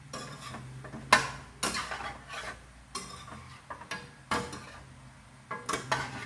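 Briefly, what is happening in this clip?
Metal spoon scraping and clanking against a stainless steel pan in irregular strokes as pork leg pieces are stirred together with crushed garlic and ginger, over a steady low hum.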